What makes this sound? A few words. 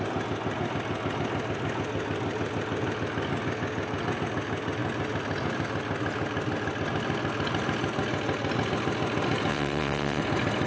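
motorcycle engine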